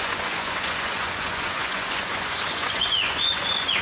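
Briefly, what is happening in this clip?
Steady gentle rain falling on dense forest leaves, an even patter with no break.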